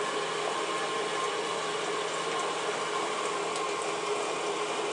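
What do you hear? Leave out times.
A boat's engine running steadily while under way: a constant mechanical drone with a few held whining tones on top.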